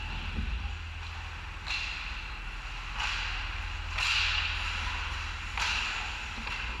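Ice hockey skate blades scraping and carving the ice in four sharp strokes, the loudest about four seconds in, each tailing off over about a second, over a steady rink hiss.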